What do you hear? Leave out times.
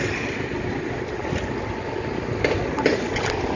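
Open-air market background.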